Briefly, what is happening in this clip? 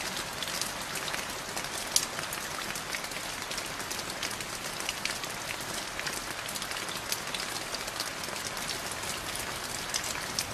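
Steady rain falling, with many separate drops striking close by as sharp little ticks over an even hiss, a few of them louder.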